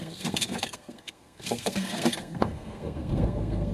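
Car keys jangling and clicking in the ignition, then the car's engine starting about three seconds in and settling into a steady low idle.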